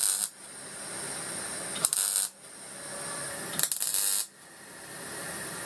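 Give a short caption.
MIG welder arc crackling through a series of short stitch welds on the steel gas-bottle body.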